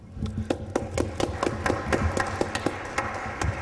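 Scattered applause from a small audience: separate claps, several a second, thickening in the middle and thinning toward the end.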